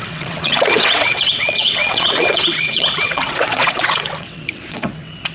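Kayak paddle strokes swishing through the water, with a few light knocks. Over them a songbird sings a fast run of repeated whistled notes, about three a second, and starts another run near the end.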